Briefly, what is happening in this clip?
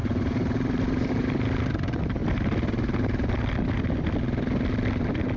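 Suzuki DR650's single-cylinder four-stroke engine running steadily as the motorcycle is ridden along a muddy dirt road.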